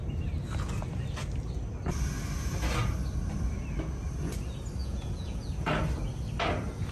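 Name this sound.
pouring water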